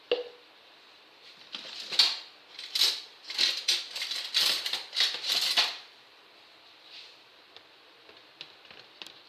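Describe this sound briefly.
Kitchen utensil clatter in a plastic jug.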